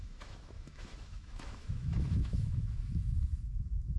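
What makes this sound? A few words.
pickup truck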